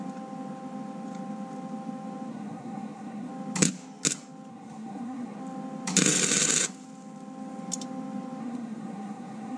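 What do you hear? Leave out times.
Stick welder humming steadily.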